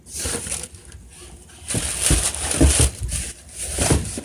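Handling noise close to the microphone: rustling with a few soft thumps as the fur-lined boots are moved and set aside. It grows louder about two seconds in.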